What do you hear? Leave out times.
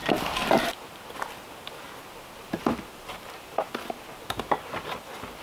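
Irregular wooden knocks and clicks as the carved pieces of a wooden door handle are handled and fitted together, round pegs going into square blocks.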